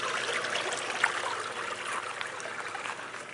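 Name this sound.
water trickle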